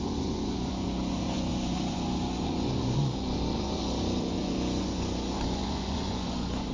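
A steady engine-like drone with a dense low hum, holding an even level with only slight swells.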